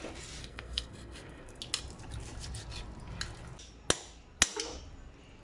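Kitchen knife cutting and scraping meat off a raw chicken thigh bone, with scattered light clicks and two sharp clicks about half a second apart a little past the middle.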